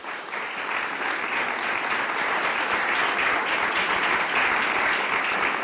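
Audience applauding: dense, many-handed clapping that swells over the first second and then holds steady and loud.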